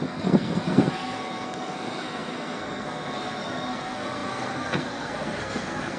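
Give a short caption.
Train of Mk3 coaches hauled by a Class 57 diesel locomotive running along the line, heard from an open carriage window with wind on the microphone.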